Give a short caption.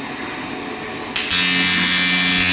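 TIG welding arc buzzing steadily as bike chainstays are welded.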